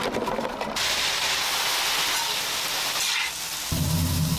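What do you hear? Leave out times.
Commercial kitchen cooking sounds in quick cuts. First a pitched machine whir as tomatoes go through a slicing machine, with a run of clicks.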